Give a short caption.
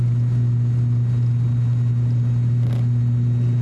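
Cabin noise of an ATR 42-600 turboprop at takeoff power, heard beside the propeller.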